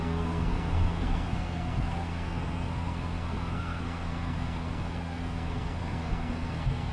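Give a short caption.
Motorcycle engine running on the road.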